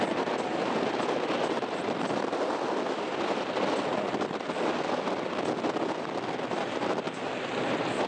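Loud, steady wind rush on the microphone of an offshore powerboat running at speed, mixed with the noise of its engine and hull on the water.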